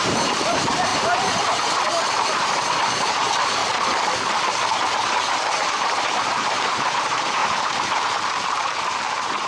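Hooves of a group of Camargue horses clattering on a paved road as they walk and trot, over a steady din of crowd voices.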